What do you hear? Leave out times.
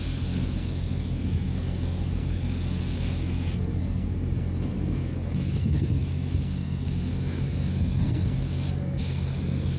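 Compressed-air paint spray gun hissing as it sprays paint.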